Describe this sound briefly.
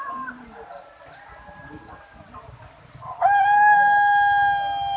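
Roosters crowing.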